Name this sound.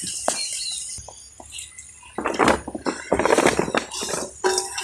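food handling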